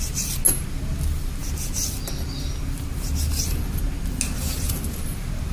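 Kitchen knife slicing through a rolled log of soft dough and tapping the stone counter: a few faint cuts, with a sharp click about two-thirds of a second in and another near four and a half seconds.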